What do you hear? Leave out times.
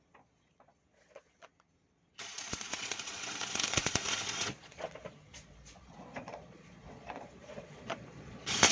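Electric arc welding on a drive-shaft yoke joint.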